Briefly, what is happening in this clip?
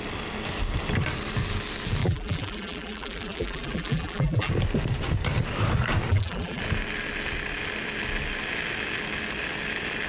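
Mini butter croissant dough sizzling inside a closed waffle maker, a steady rain-like hiss.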